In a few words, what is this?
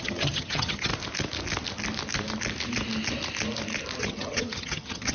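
candy wrapper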